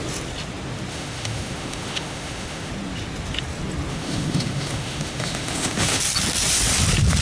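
A quiet stretch with only faint hiss, then from about six seconds in, running footsteps thudding through grass with rustling and handling noise on the camera as the person holding it hurries after the chase.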